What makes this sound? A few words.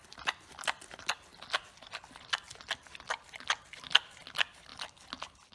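dog licking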